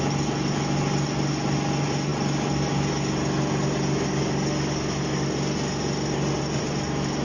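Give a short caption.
Three-roll pipe bending machine running steadily. Its small electric motor of about 1 kW drives the rolls through a belt and a worm gearbox.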